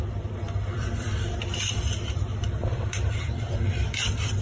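Kitchen knife slicing through steamed dal pitha on a stainless steel plate, the blade scraping and clicking against the steel three times, over a low steady hum.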